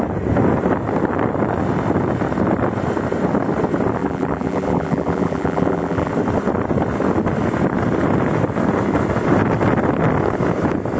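Wind buffeting the microphone of a phone carried on a moving motorcycle, a steady rushing noise mixed with the motorcycle's engine and tyre noise.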